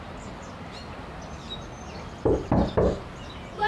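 Three loud, sharp knocks in quick succession, about a quarter second apart, about two and a half seconds in, over faint bird chirps in the background.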